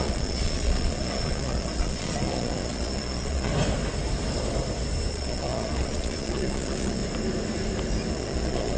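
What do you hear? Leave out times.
Freight train's tank cars rolling past on the rails.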